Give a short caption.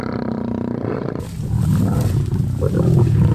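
Lions growling and snarling without a break as they squabble over a buffalo calf carcass.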